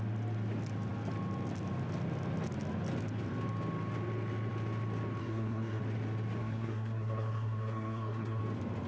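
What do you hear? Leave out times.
Volvo Penta D6 380 six-cylinder diesel sterndrive running steadily at planing speed, a low even drone with water rushing past the hull.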